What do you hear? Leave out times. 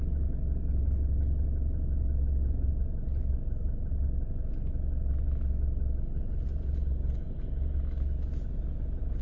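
A stationary car's engine idling, heard from inside the cabin as a steady low rumble.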